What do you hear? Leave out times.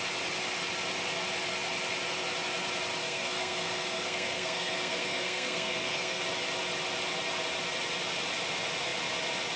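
Band sawmill blade cutting lengthwise through a wadang (bayur, Pterospermum javanicum) log: a loud, steady, continuous sawing noise.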